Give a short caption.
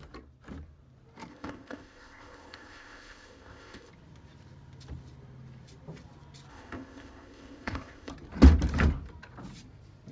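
A wooden plank door being handled and pushed open.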